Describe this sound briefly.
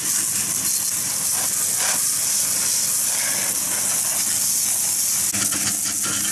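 Pressure washer spraying a dirty motorbike: the spray jet hisses steadily while the machine's motor hums underneath.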